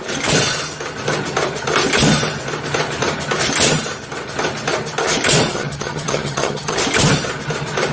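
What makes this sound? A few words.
stationary engine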